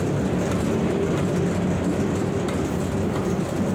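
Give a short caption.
Steady running noise of factory machinery, a low hum with a few faint clicks.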